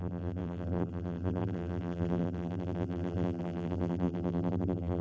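Wind rushing and buffeting on the microphone of a moving vehicle, with steady road and engine noise underneath.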